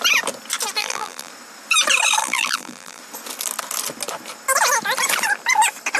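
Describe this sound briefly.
A person's voice making unintelligible talk and high-pitched vocal sounds.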